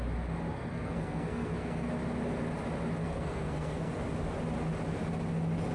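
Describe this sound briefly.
Noto Railway NT200 diesel railcar moving off from a station: its diesel engine drones steadily under power, with rail noise underneath.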